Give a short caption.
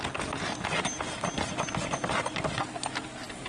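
Footsteps on a concrete shop floor.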